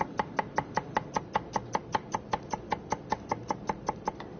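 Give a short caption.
Cleaver chopping shallots on a wooden cutting board.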